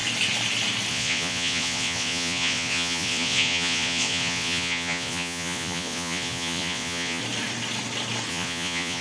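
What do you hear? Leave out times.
Chicken and pineapple slices simmering in a sweet sauce in a frying pan.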